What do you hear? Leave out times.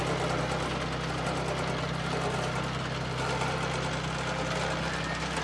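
Engine of an Ecobeach self-propelled beach cleaner running steadily as the machine works through sand.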